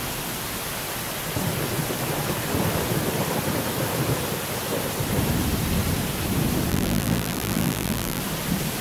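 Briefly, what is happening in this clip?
Heavy rain falling in a steady hiss.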